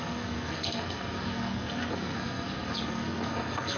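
Steady mechanical hum, with a few light metal clicks about three and a half seconds in as the new thermostat is seated in its housing.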